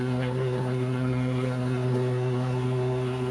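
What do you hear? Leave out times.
Tractor and pull-type forage harvester running steadily while chopping standing corn into a forage wagon, a constant droning hum.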